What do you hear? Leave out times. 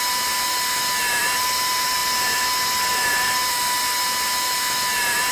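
Dental implant surgical handpiece turning an implant drill into a model jaw.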